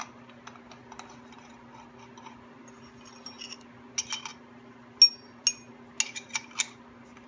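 Sharp metallic clinks and taps of a small steel wrench and bolts against a bolted aluminum block and a steel vise, a few scattered ones at first, the loudest a little past halfway, then several in quick succession near the end. A steady low hum runs underneath.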